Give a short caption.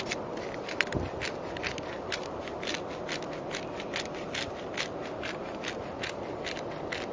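Peppercorn grinder being twisted by hand.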